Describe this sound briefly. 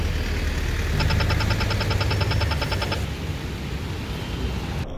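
Busy city-street traffic ambience: a steady rumble of cars, trucks and buses passing.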